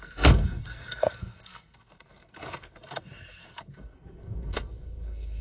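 A loud clunk and some key and switch clicks, then the Ford Focus's 1.0-litre turbocharged three-cylinder engine starts near the end and settles into a steady low idle.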